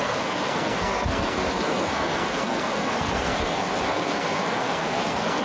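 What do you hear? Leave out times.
Shallow river flowing over a rocky bed, its small riffles giving a steady rushing and burbling of water.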